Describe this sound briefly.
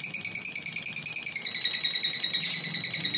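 Masked lovebird in its violet colour form singing its long 'ngekek' chatter.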